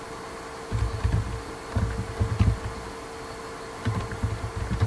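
Typing on a computer keyboard in three short bursts of soft key taps, over a faint steady hum.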